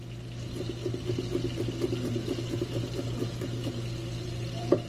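Chef's knife chopping garlic on a wooden cutting board in quick repeated taps, with one sharper knock near the end, over the steady hiss of butter sizzling as it melts in a frying pan.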